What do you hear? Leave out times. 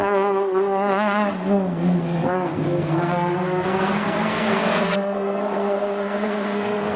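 Rally cars' engines revving hard on a special stage, the pitch climbing and falling again and again with gear changes and lifts.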